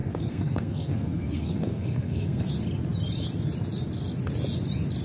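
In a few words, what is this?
birds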